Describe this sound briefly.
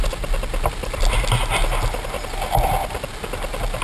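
Water slapping and spraying against a moving small boat and the camera's waterproof housing, heard muffled through the housing: about five sharp irregular knocks over a low steady wash.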